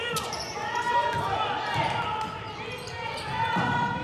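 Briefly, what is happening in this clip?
A basketball dribbled on a hardwood gym floor, with sharp bounces over a steady murmur of players' and spectators' voices echoing in a large gym.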